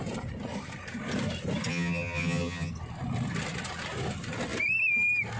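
Safari jeep's engine running as it bumps along a rough, muddy dirt track, heard from on board. About five seconds in, a short high squeal lasts about half a second.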